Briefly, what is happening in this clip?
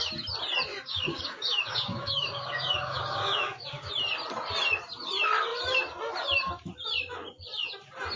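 A flock of heritage chickens clucking and calling in their coop, with a rapid, continuous run of short high falling chirps over the clucking.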